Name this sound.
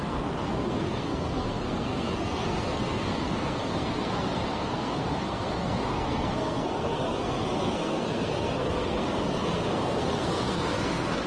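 ocean waves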